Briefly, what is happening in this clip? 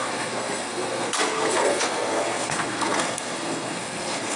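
Bowling alley sounds: balls rolling and pins clattering on the lanes.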